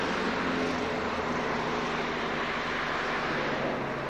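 Steady engine hum and road noise of a moving vehicle, heard from inside it.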